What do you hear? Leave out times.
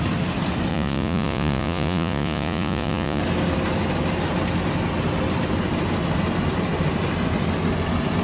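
Kubota DC-105X rice combine harvester running steadily as it cuts and threshes rice, its diesel engine and machinery giving a dense, even drone.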